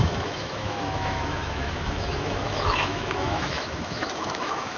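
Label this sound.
pigeon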